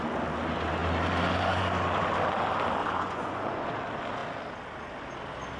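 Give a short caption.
City road traffic.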